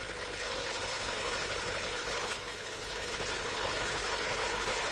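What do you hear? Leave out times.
Engine of a lettuce-harvesting rig running steadily.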